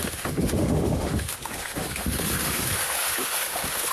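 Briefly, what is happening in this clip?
Crowded fish thrashing and splashing in shallow water inside a drawn-up net as they are scooped out by hand.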